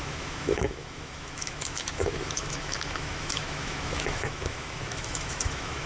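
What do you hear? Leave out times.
Plastic packaging handled close to the microphone: irregular clicks, taps and crinkles from plastic slime tubs, their lids and a small plastic bag being opened, over a steady low hum.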